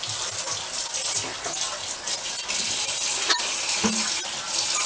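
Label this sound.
faucet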